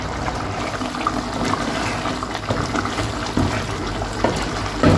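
Chicken curry bubbling in a pot over a high flame as its leftover water boils off, with a wooden spoon stirring it and a loud knock near the end.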